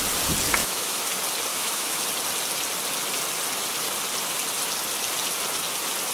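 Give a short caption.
Steady heavy rain with two rolls of thunder.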